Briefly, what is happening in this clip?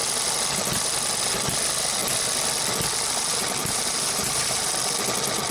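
Eachine ET1 model hit-and-miss gas engine running, a loud, steady, fast clatter of firing and moving parts.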